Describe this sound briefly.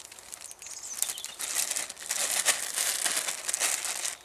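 Clear plastic bag crinkling in irregular bursts as handfuls of pine needles are picked and stuffed into it.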